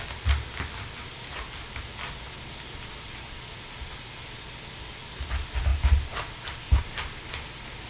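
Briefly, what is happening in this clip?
Small kitchen knife cutting around the core of a head of cabbage on a plastic cutting board: dull thumps as the head is turned and knocked against the board, with faint crisp clicks from the leaves.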